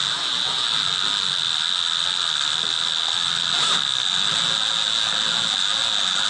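Cordless drill running at a steady speed, its bit drilling out the stripped threads of a bolt hole in a chainsaw cylinder, with a constant high whine; it stops just before the end.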